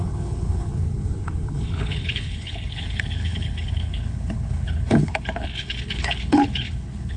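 Wet squelching and rustling as raw pig intestines are handled, then two sharp knocks about a second and a half apart, a knife striking a wooden chopping block, over a steady low rumble.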